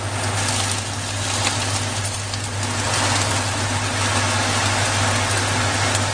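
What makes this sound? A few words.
cooking pot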